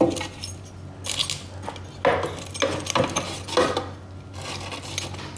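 Metal kitchen tongs clicking and clacking against the air fryer basket and each other as chicken pieces are turned over, about six scattered clacks.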